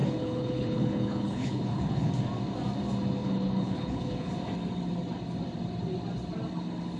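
Light rail car running along its track, heard from inside the carriage: a steady rumble of wheels on rail with the hum of the drive, which dips slightly in pitch about halfway through.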